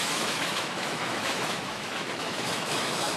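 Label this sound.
earthquake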